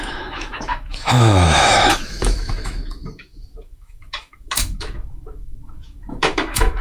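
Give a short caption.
Light plastic clicks and taps of fingers working at a laptop's ribbon-cable connectors on the open motherboard.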